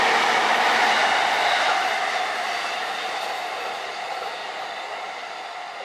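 JR East E657 series electric limited express train running past on the rails: a steady rush of wheel and rail noise that begins to fade about one and a half seconds in as the train draws away.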